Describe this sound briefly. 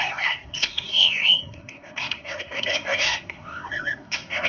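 Indian ringneck parakeet chattering and squawking in repeated bursts, with sharp clicks among the calls and short pauses between groups.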